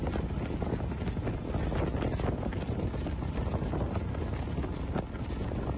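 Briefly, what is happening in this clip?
Wind buffeting the microphone and water rushing past the hull of a center-console boat running at speed, over the steady drone of its Yamaha 150 outboard motor.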